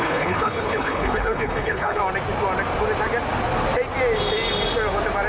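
A man talking, with steady street traffic noise behind him.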